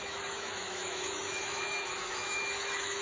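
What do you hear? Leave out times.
Corded handheld electric disinfectant sprayer running steadily: a continuous motor-and-blower hum with a wide hiss of spray mist.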